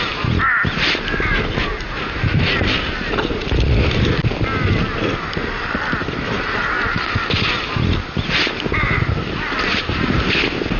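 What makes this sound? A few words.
animal call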